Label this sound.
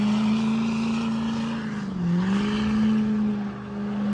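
diesel truck engine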